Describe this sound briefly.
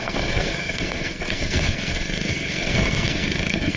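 A small pit bike's engine running as it tows a plastic sled over snow, mixed with the sled scraping and knocking over the bumps. The loudness comes and goes.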